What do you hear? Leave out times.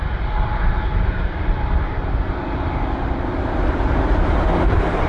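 Airbus A350 airliner departing, its Rolls-Royce Trent XWB jet engines at takeoff power.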